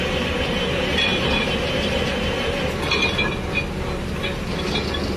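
Truck-mounted water well drilling rig running steadily under test, with a few sharp clinks about a second in and again around two and a half to three and a half seconds in.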